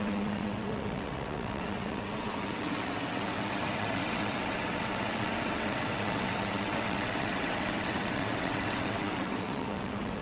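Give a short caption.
Kohler 60 kW diesel generator set with its John Deere diesel engine running at a steady governed speed, a constant hum.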